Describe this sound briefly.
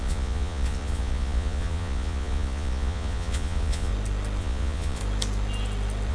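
Typing on a computer keyboard: scattered, irregular key clicks, over a steady low hum.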